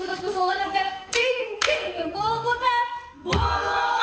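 A group of men and women singing together, with two sharp hand claps in the middle.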